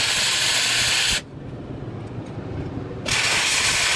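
Wire-feed welder arc welding steel with a steady hiss, in two runs: the first stops about one and a half seconds in, the second starts about three seconds in.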